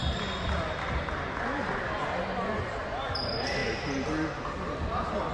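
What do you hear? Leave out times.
Basketball game sounds in a reverberant gymnasium: a ball bouncing on the hardwood and steady crowd and player voices.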